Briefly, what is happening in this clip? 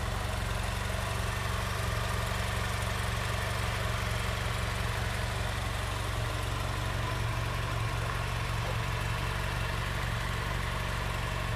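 BMW F800R's 798 cc parallel-twin engine idling steadily.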